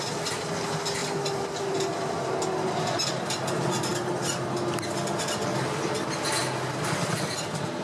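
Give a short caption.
Heuliez GX417 city bus heard from inside while under way: a steady engine and driveline drone whose tone slowly rises and falls in pitch as the bus speeds up and slows. Seats and interior panels rattle and click throughout.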